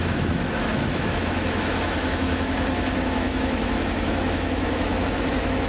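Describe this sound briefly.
EMD GP38-2 diesel-electric locomotives of a stone train passing.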